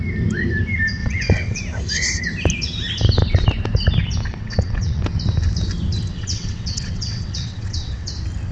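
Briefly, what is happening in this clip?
Wild songbirds singing.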